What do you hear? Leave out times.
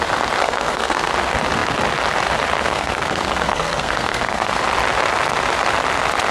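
Heavy rain falling steadily, the drops pattering on an umbrella.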